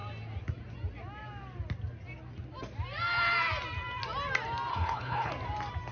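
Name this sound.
voices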